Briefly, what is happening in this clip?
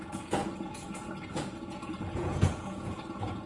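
Kitchen sink tap running as dishes are washed.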